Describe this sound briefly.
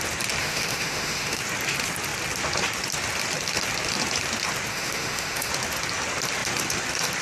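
Steady light rain falling on leaves, with many separate drop ticks.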